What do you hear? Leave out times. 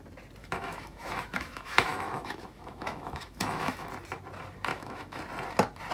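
Cardboard box and its white plastic insert being handled by hand.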